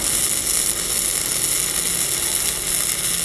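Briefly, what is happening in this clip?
MIG welding arc from a Lucky Star MIG 285L inverter welder laying a continuous bead on steel, a steady crackling sizzle from the wire feeding into the weld pool, with a faint steady hum under it. This is a test run of the weld's penetration.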